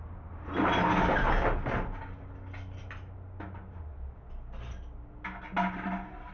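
A bucket being handled and small steel scrap pieces clattering into it. A loud rattle about half a second in lasts about a second, followed by a few lighter clicks and a short clack near the end.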